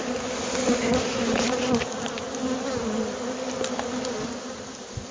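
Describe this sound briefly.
A mass of honeybees buzzing around an opened box of comb: a steady, even drone. A few brief knocks of handling cut through it.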